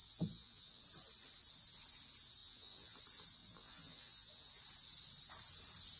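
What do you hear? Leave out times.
Dense chorus of rainforest insects, an unbroken high-pitched shrill, with a few soft low knocks now and then.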